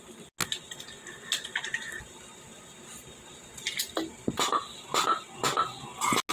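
A man drinking from plastic drink bottles: short wet gulps and liquid sounds, sparse at first and bunched into a quick series in the second half.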